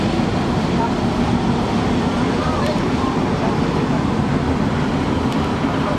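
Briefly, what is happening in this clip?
A multi-deck passenger river launch passing close by: the steady drone of its engines mixed with the wash of water.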